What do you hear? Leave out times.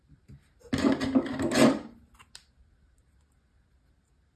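Handling noise of a fishing hook rig being worked by hand on a cutting mat.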